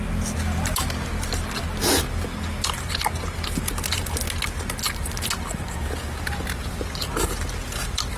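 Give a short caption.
Close-up eating sounds of a person chewing fish and rice eaten by hand: wet chewing with irregular sharp smacks and clicks, over a low steady hum.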